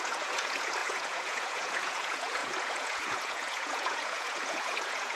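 Steady rush of a small trout stream's flowing water over rocks.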